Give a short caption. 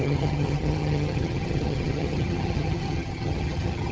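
Train running through the station: a steady rumble with several steady whining tones.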